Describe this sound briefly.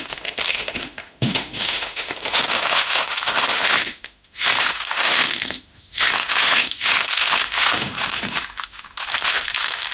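Thin plastic zip-lock bags crinkling as they are handled and emptied of beads, in irregular bursts with short pauses between them.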